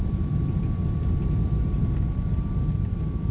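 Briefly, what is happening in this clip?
Cabin noise of a Boeing 777-200 climbing after takeoff, heard from a window seat.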